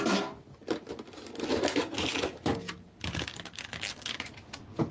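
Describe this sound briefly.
Product packaging being handled and opened: irregular clicks, small knocks and crinkly rustles.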